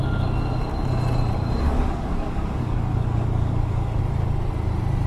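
Honda Dio scooter engine running while riding, a steady low hum under road and traffic noise.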